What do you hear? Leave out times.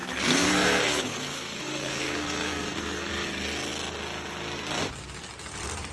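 Monster truck engines running and revving, the pitch climbing and dropping back several times.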